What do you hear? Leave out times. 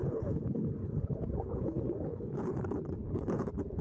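Underwater recording of a swimming pool: a loud, steady, muffled rush of churning water.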